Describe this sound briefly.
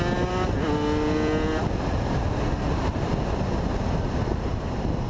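Yamaha TZR250 3XV two-stroke V-twin engine pulling up through the revs.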